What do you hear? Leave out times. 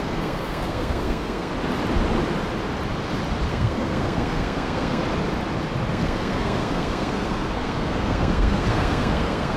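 Sea swell washing and breaking against the rocks below, a continuous rushing noise, with wind buffeting the microphone.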